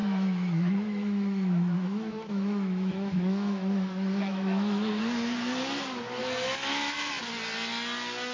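Citroën C2 rally car's engine running at high revs at speed, its pitch wavering up and down with the throttle, then climbing and changing about two-thirds of the way through.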